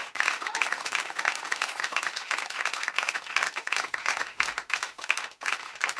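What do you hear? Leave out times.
Theatre audience applauding.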